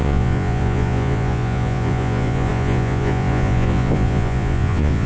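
A small engine running steadily at a low even pitch, with a faint steady whine and a few light knocks.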